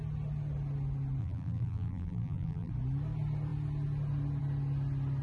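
Supercharged V8 car engine running steadily. Its pitch dips briefly about two to three seconds in, then holds a little higher.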